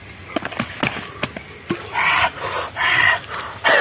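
Hand-stuffing marinated chicken pieces into a green bamboo tube: several sharp clicks and taps in the first two seconds, then two longer breathy rasps.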